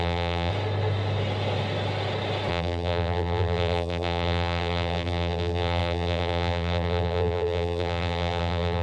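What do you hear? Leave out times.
Small metal lathe running steadily with a low hum while a parting tool cuts into the spinning workpiece, parting it off.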